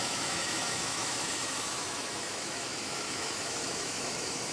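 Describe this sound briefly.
Chevrolet Silverado's 5.3-litre LM7 Vortec V8 idling steadily.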